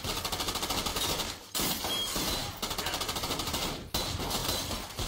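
Rapid gunfire from handguns: a dense run of shots in quick succession, broken by short pauses about one and a half and three and a half seconds in.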